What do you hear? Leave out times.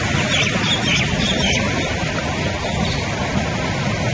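Swollen, fast-flowing river rushing as a steady dense noise.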